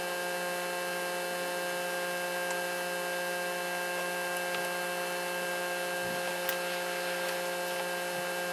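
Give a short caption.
Steady electrical hum made of several fixed tones.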